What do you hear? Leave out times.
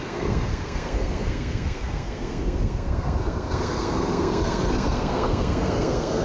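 Ocean surf breaking on a sand beach, with wind buffeting the microphone.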